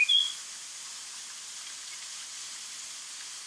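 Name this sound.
songbird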